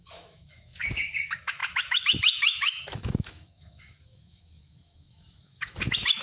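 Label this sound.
bulbul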